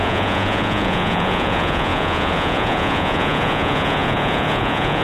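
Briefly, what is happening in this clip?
Racing kart's Briggs & Stratton World Formula single-cylinder four-stroke engine heard onboard under racing throttle, very loud, its pitch rising and falling as the kart accelerates out of corners and slows into them.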